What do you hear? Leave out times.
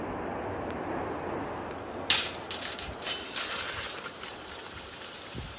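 Steady outdoor rushing noise.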